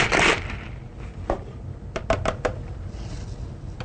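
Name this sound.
cocktail shaker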